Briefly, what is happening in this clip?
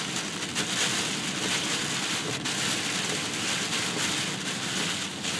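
Heavy rain pelting a car's windshield and roof, heard from inside the cabin as a dense, steady patter with tyre noise on the wet road.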